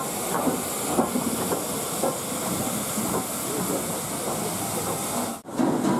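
Steady hiss of steam escaping around the cylinders and wheels of LNER Thompson K1 2-6-0 steam locomotive No. 62005, with a few faint light knocks. The sound drops out briefly near the end.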